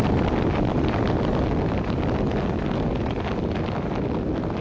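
Wind rushing over the microphone of a bike-mounted camera as a mountain bike rolls at speed down a paved road, a steady low noise that eases slightly toward the end.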